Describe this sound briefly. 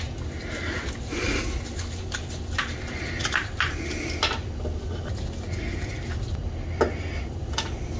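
Scattered small metallic clicks and taps from working an Allen wrench in the small case screws of a 1/4-inch drive power ratchet, and from handling the tool and setting screws down on a wooden workbench, over a faint steady low hum.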